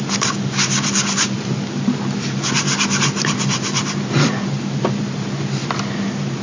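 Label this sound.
paintbrush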